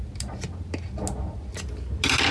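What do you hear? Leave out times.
Hands handling a card circle and ribbon on a craft mat: a few light clicks and taps.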